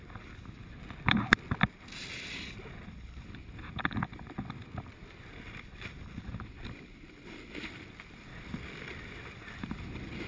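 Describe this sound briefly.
Steady scraping hiss of sliding down packed snow on a slope, with scattered sharp knocks and clicks and some wind on the microphone.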